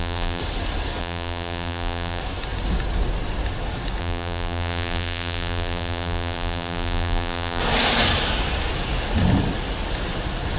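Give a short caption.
A car driving on a wet road in the rain, heard from inside: the steady hiss of tyres on wet asphalt mixed with wind noise.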